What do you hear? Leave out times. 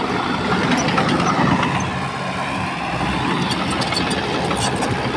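Diesel engine of heavy earthmoving machinery running continuously, with scattered sharp metallic clanks.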